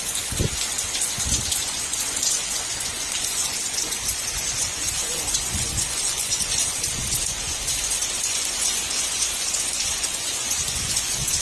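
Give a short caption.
Steady rain pattering on roofs and ground, with many fine drop ticks and water dripping off a roof edge. A few low thumps.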